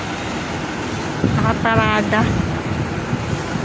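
Steady city street background noise, the even hum of road traffic, with a brief voice about two seconds in.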